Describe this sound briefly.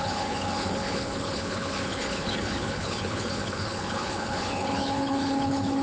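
Coffee roasting machine running: a steady motor hum with a few fixed tones over an even rushing noise.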